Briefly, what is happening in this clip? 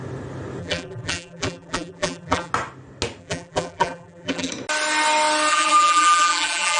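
About ten hammer taps on a wooden door frame, coming faster.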